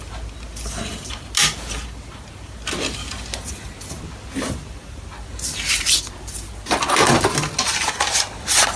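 Mean Well MDR-60-24 DIN-rail power supply snapping onto a steel DIN rail: one sharp click about a second in. Quieter rustling and scraping of hands and parts follow in the last few seconds.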